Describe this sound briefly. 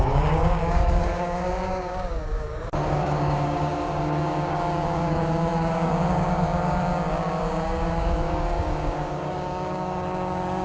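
DJI Phantom 3 Advanced quadcopter's motors and propellers whining.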